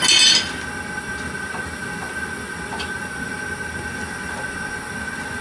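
A single short, ringing metallic clink of steel tongs striking metal about half a second in, over the steady hiss of a propane gas forge running on a low, gas-rich flame.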